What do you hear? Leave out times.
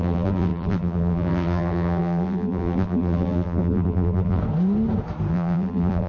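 Drift car's engine heard from inside the cockpit, revving up and down over and over in quick rising sweeps under a constant wash of exhaust and tyre noise as the car slides.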